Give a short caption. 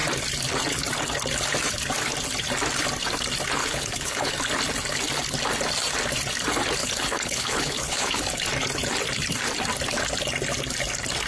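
Bare feet treading a heap of ripe cashew apples, crushing the fruit with irregular wet squelches and splashes as the juice runs off and trickles away.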